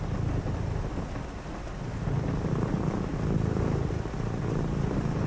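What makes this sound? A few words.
cat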